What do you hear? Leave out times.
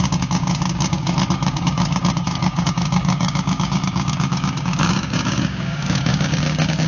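Land speed race car engines running hard on the salt course.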